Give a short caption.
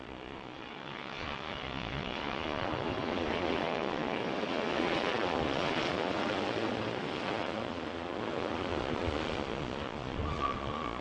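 Jet engines of a landing Airbus A350-900 (Rolls-Royce Trent XWB turbofans): a loud, steady jet rush that swells and fades.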